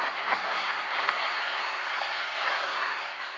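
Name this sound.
skis on snow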